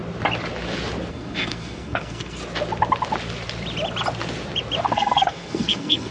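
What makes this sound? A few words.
turkey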